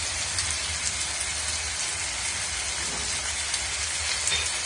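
Bitter gourd rings and onions sizzling in hot oil in a frying pan, a steady crackling hiss over a low hum.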